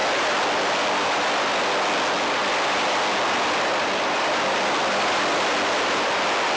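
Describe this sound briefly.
UH-1Y Venom helicopter running on the ground with its rotor turning: a loud, steady rush of its twin T700 turboshaft engines and rotor, with a faint low hum underneath.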